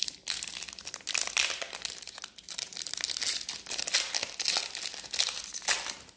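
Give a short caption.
Foil wrapper of an Upper Deck hockey card pack crinkling and crackling as it is torn open and handled.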